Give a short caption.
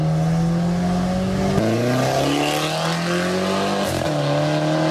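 Mercedes-Benz W205 C300's turbocharged four-cylinder engine through an aftermarket valved racing exhaust.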